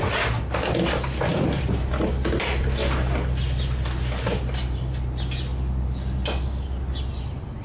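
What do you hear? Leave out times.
Hand tools clinking and knocking against the rocker box bolts of a Harley-Davidson V-twin engine.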